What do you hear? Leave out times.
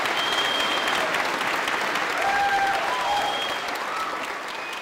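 Audience applauding.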